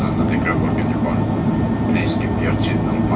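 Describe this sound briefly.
Steady low rumble of an Airbus A330's engines and rushing air, heard from inside the passenger cabin in flight, with faint voices from elsewhere in the cabin.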